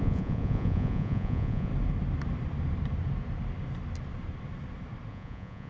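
Low road and engine rumble of a moving car heard from inside the cabin, fading steadily as the car slows.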